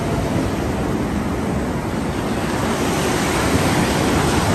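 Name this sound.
surf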